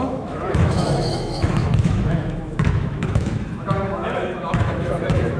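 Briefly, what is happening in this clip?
Basketball dribbling and bouncing on a hardwood gym floor during a pickup game, a run of short, sharp thuds, mixed with the indistinct voices of players in a large gym.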